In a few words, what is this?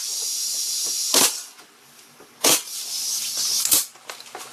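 nail gun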